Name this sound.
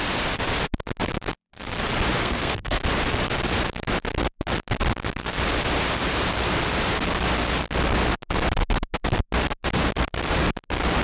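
radio static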